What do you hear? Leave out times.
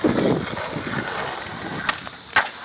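Skateboard and stunt scooter tricks on concrete and asphalt: wheels rolling, with sharp clacks and slaps of decks hitting and landing on the pavement, over a steady hiss.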